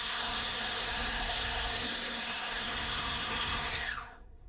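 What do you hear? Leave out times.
An RC boat's small electric motor spins its two-blade brass Octura 1427 propeller in the air at full speed.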